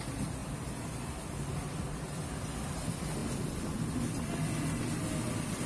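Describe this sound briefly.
Small caterpillar-style kiddie roller coaster train running around its track: a steady rumble of wheels on the rails with a low hum, and riders' voices faint underneath.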